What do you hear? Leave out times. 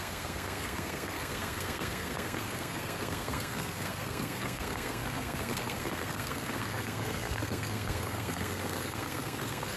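Steady rain falling on leaves and wet ground, with occasional sharper drop hits.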